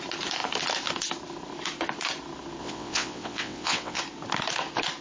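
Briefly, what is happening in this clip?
Foil-lined potato chip bag crinkling and crackling as it is handled and opened.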